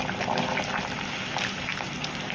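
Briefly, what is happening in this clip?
Sotanghon soup broth boiling in an aluminium pot while a metal spoon stirs it, giving a steady bubbling hiss with small ticks and clinks.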